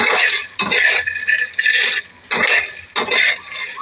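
Metal spatula scraping across a metal pan and turning kabok (wild almond) seeds as they dry-roast, the hard seeds rattling against the pan. There are about five separate strokes.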